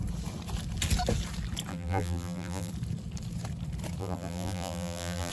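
A hand rummaging through a tray of wet catch (leaves, plastic, shells and small crabs), with a few sharp clicks and knocks, the loudest just over half a second in, over a steady low hum.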